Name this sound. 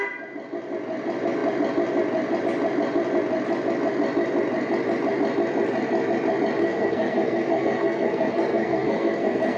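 RC truck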